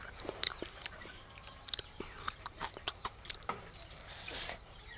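Close-up biting and chewing of a homemade onion fritter (pyaji) made from gram-flour batter, with many short, sharp crunches at irregular intervals.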